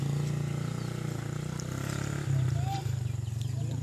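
Small motorcycle engine running steadily with a low, even hum that shifts slightly about halfway through.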